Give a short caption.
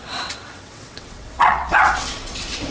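A dog barking: a quiet start with a soft low sound.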